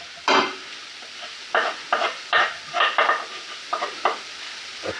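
A spoon stirring a frying pan of garlic, knocking and scraping against the pan about a dozen times at an uneven pace, over a light sizzle.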